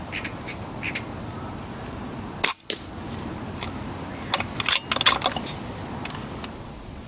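A single air rifle shot from a Theoben MFR pre-charged pneumatic rifle: one sharp crack about two seconds in. About two seconds later comes a short cluster of fainter sharp clicks.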